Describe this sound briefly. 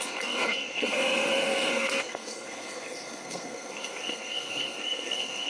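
Forest ambience.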